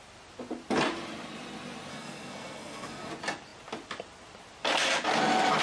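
Canon PIXMA MG2551S inkjet printer starting its printhead alignment. A few clicks about a second in, then a steady mechanical whir; near the end the mechanism runs louder.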